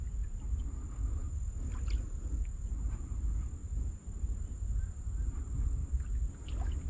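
Small boat moving on a river, with a low fluctuating rumble of wind on the microphone and a few faint knocks about two seconds in and near seven seconds, over a steady high-pitched whine.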